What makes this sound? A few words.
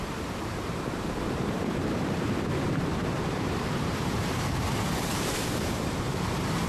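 water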